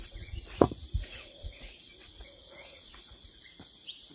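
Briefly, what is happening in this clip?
A steady, shrill chorus of insects, pulsing finely and without pause. Over it come a few sharp clicks and knocks.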